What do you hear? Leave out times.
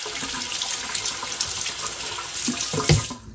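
Water running from a sink faucet and splashing over soapy hands as they are rinsed.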